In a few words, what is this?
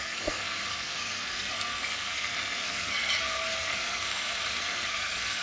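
water faucet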